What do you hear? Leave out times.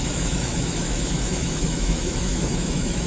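Steady, even roar of a bakery's rotating bread oven running.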